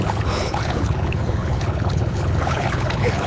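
Shallow sea water washing and lapping steadily over a pebble shore, with one brief louder sound near the end.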